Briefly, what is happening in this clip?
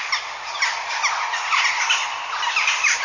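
Jackdaws calling: a dense, unbroken stream of short, overlapping calls.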